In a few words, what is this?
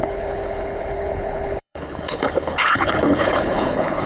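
car engine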